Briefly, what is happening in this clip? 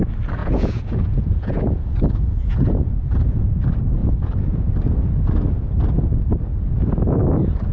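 Wind buffeting a helmet-mounted camera's microphone as a horse canters on a sand track.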